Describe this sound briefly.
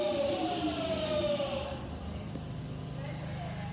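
London Underground Jubilee line 1996 Stock train running into the platform and braking to a stop.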